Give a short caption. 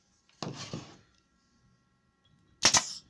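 Half-inch MDF routing jig being handled on a workbench: a series of knocks and thumps with scraping and shuffling between them.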